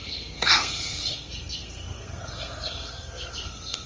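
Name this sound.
birds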